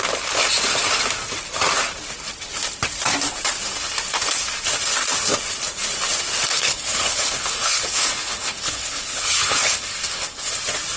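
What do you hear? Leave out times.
Bubble wrap and paper packaging crinkling and rustling as parts are unwrapped by hand.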